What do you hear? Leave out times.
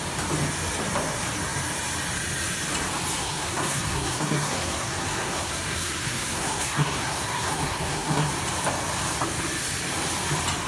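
Dry offset plastic-bucket printing machine running: a steady mechanical hiss and whir, with scattered clicks and clacks.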